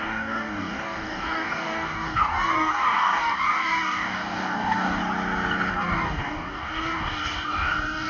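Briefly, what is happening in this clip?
Cars drifting in circles on concrete: engines revving hard, the pitch rising and dipping again and again, with tyres squealing and skidding.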